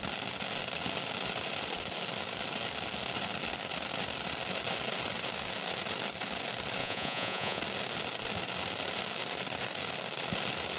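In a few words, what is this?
firework fountain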